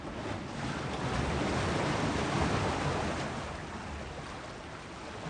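Sea waves washing: a soft hiss of water that swells for about two seconds in the middle and then fades again.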